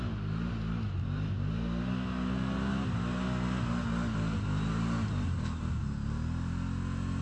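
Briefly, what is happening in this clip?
ATV engine revving up and down in quick blips.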